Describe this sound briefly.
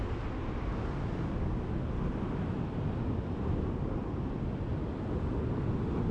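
Ocean surf surging and breaking against a rock ledge, with wind buffeting the microphone.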